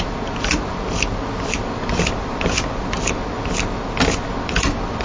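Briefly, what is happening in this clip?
Light, irregular clicks and ticks of a plastic spreader card scraping and tapping across a CPU heat spreader while spreading thick thermal paste.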